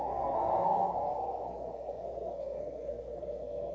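Steady hiss and low hum of an old radio transcription recording, with no voice over it. The hiss swells slightly about a second in and then holds level.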